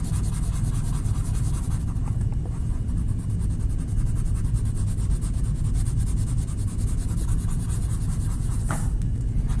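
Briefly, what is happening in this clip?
Steady scratchy scribbling of colouring in on paper, pressed hard, with a few brief pauses.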